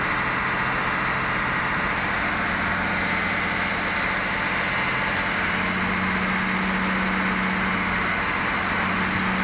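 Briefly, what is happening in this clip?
Fire engine's engine running steadily under a constant hiss.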